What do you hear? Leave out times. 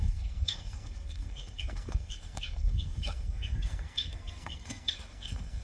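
Animal calls.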